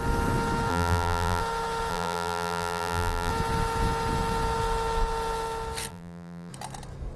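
Corded electric drill with a mixing paddle running at steady speed, a constant motor whine over a churning rumble, as it stirs a bucket of pavement coating before the catalyst is added. The drill stops about six seconds in.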